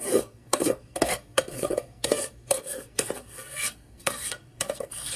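Metal spoon scraping and knocking against the inside of a metal pot as boiled rice is scooped out into a steel strainer, in repeated irregular strokes about twice a second.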